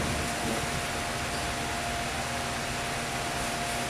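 Steady background hiss in a small room, with a faint constant hum tone running through it and no other events.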